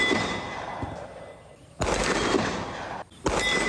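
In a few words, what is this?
gunshot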